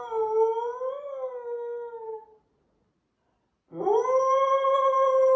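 A dog howling: a long howl that wavers up in pitch about a second in and breaks off after two and a half seconds. After a short pause, a second howl slides up in pitch and is held steady.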